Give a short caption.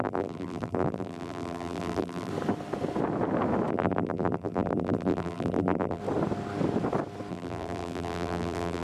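Motorboat engine running steadily, its pitch shifting up and down a few times.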